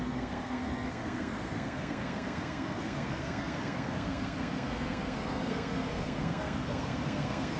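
Steady road traffic noise from a city street, an even rush of passing vehicles, with a faint low hum that fades out about one and a half seconds in.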